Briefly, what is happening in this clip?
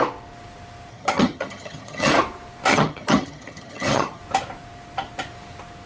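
Brother DB2-B737 industrial lockstitch sewing machine stitching in short bursts, starting and stopping about a dozen times.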